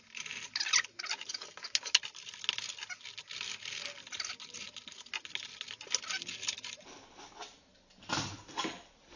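Snap-off craft knife cutting and tearing through a foam terrain tile, a rapid, irregular scratchy crackling as the blade works out chasm slits, with a louder burst about eight seconds in.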